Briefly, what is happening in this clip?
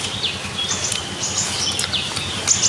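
Chickens clucking in the background.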